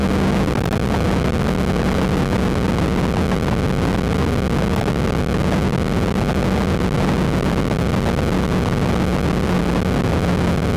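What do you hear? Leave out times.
Motorcycle engine running steadily at cruising speed, its hum holding near one pitch, under heavy wind and road noise on the bike-mounted dashcam's microphone; very loud and close to clipping.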